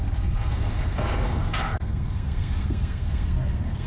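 Wind buffeting the camera's microphone, a steady low rumble, with a distant voice calling out briefly about a second in.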